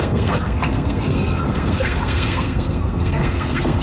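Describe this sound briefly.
Water dripping and splashing in a child's inflatable paddling pool as a toddler plays in it, over a steady low hum.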